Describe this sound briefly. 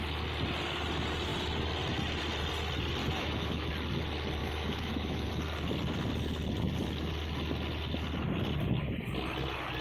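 A farm tractor's diesel engine running steadily under load, a constant low drone, as it hauls a heavily loaded trolley.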